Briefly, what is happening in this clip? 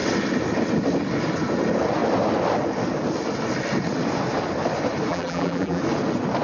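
New Holland TS115 tractor's diesel engine working steadily under load while pulling a mounted plough through the soil.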